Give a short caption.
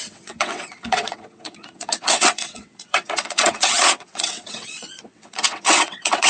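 A cordless drill backs screws out of a portable air conditioner's plastic casing in short runs. Many small clicks, taps and rattles of metal screws and the tool being handled and set down on a wooden table come between the runs.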